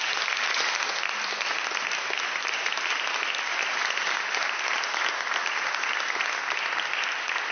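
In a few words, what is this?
applause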